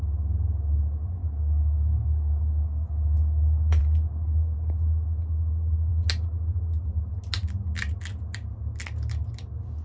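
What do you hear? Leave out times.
Flint being pressure flaked with an antler flaker: scattered sharp clicks as small flakes snap off the biface's edge, over a steady low hum.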